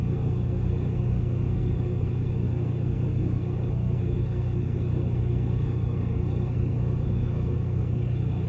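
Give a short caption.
Room tone.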